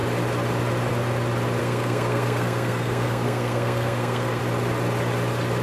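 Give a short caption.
Film projector running: a steady motor and fan hum with a strong low drone and an even hiss, unchanging throughout.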